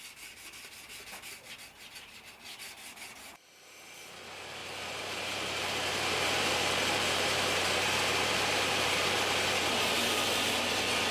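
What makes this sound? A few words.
sanding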